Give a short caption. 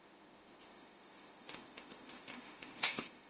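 Scissors snipping through a photosensitive optical stamp plate to trim off its excess edges: short, crisp snips in small clusters.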